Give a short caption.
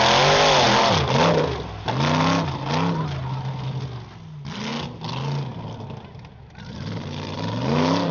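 Off-road buggy engine revving hard and backing off again and again as it runs the dirt course.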